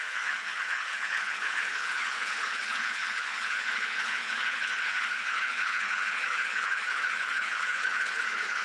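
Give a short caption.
Steam-locomotive sound played through the tiny speaker of a DCC sound-fitted N gauge GWR Castle model as the train runs: a steady hiss of working steam with no low end.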